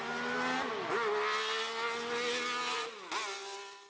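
Race car engine running at high revs with a steady pitch, which dips sharply and recovers twice, about a second in and near the end. It cuts off suddenly shortly before the end.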